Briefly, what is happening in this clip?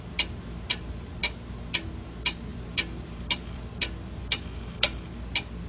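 Analog quartz alarm clock ticking: a steady, even run of sharp ticks over a faint low hum.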